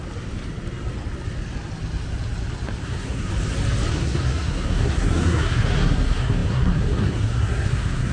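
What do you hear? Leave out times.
Street traffic on a wet road in light rain: a steady low rumble.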